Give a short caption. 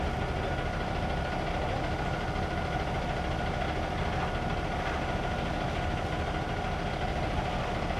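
Ready-mix concrete mixer truck's diesel engine running steadily while the truck discharges concrete down its chute.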